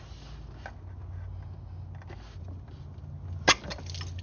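Hand-held metal parts and tools clinking against the engine as the thermostat is pulled from its housing: two light clicks, then one sharp metallic clack about three and a half seconds in, over a steady low hum.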